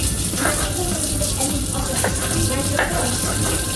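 Kitchen tap running steadily into a stainless steel sink, with a few knife chops on a plastic cutting board; the sharpest chop comes about three seconds in.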